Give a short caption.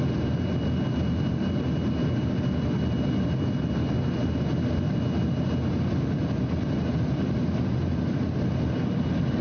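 Steady cabin noise of an Embraer ERJ-135 regional jet in the climb: the rush of airflow and the hum of its turbofan engines heard from inside the cabin, with a faint high whine held steady.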